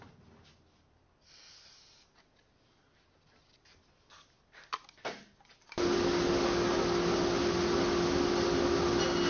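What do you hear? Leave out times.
A spray can hisses briefly.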